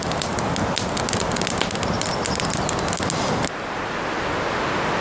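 Small campfire of dry sticks crackling, with many sharp pops and snaps. About two-thirds of the way through it cuts off abruptly to a steady rushing hiss.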